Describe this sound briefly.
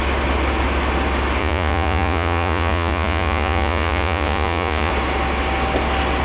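A DE10 diesel-hydraulic locomotive pulls a container freight train away from the station, its engine giving a steady low drone.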